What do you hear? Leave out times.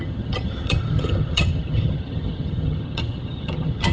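Irregular clicks, clinks and knocks of parts and tools being handled and fitted while a Parker PGWT-5200 wheeled strimmer is assembled.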